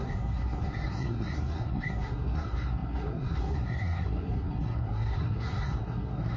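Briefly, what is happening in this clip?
Running noise inside an unpowered trailer car of a JR West 207 series commuter train: a steady low rumble of wheels on rail.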